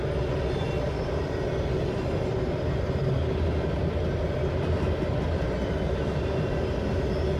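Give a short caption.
Norfolk Southern freight train rolling past a grade crossing.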